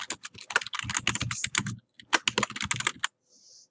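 Fast typing on a computer keyboard: a quick run of keystroke clicks, a brief pause, then a second shorter run. A short soft hiss follows near the end.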